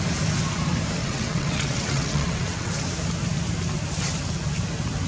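Steady low hum under a constant hiss, with a couple of faint short sounds about two and four seconds in.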